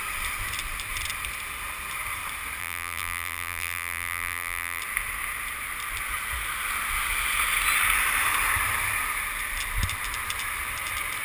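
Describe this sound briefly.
Steady wind rush and road rumble on a camera riding along on a bicycle over asphalt.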